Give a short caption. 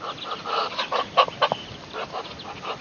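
A brood of Muscovy ducklings peeping, a dense stream of short calls following one another without pause.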